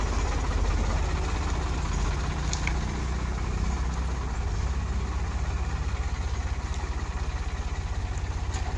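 Eicher tractor's diesel engine running at a steady idle, a low, even chugging.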